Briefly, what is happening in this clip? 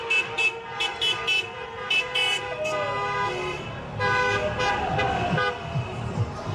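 Many car horns honking at once from a slow line of passing cars, in long blasts and rapid runs of short toots, with people shouting.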